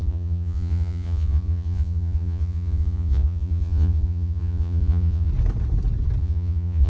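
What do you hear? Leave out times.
Steady low rumble of a car driving over a freshly laid crushed-stone road, heard inside the cabin, with scattered faint clicks.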